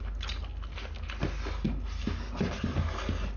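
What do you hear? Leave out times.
Close-miked eating by hand: fingers mixing rice and curry on plates, with chewing and mouth smacks heard as a steady run of short wet clicks and squishes.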